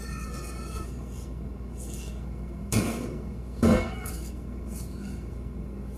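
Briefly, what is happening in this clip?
Stainless steel bowl and perforated metal strainer being handled and set down: faint light clinks and rustling.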